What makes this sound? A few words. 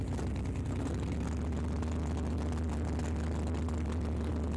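car engine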